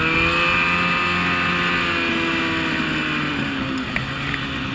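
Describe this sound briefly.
Turbocharged Ski-Doo XM snowmobile engine running under load through deep snow, its pitch rising and falling as the throttle is worked.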